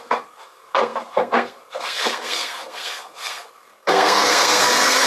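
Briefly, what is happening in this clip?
Hand saw cutting wood in several stretches of rasping back-and-forth strokes, trimming a wooden runner strip flush with the edge of an MDF sled base.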